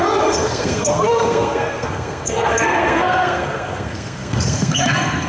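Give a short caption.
Futsal ball being kicked and passed on a hardwood indoor court, with sharp intermittent thuds, under players' voices calling out, echoing in a large sports hall.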